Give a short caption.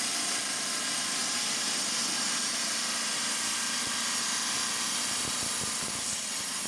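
Wet gem-cutting saw slicing hard black bacan stone into small squares: a steady high grinding hiss over the motor's hum.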